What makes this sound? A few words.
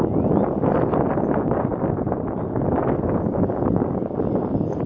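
bird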